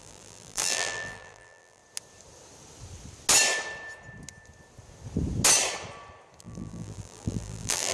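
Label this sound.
pistol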